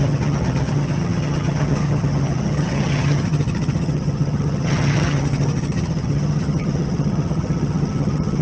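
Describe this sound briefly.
1953 John Deere 40's two-cylinder engine running steadily under load, driving a TMG BX40S PTO wood chipper, with a few short noisy bursts of branches being chipped.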